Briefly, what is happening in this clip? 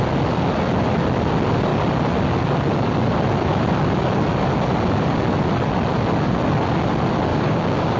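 Small airplane in cruise: the steady drone of its engine and propeller mixed with rushing air noise, unchanging throughout.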